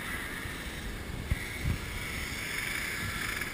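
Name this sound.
snowmobile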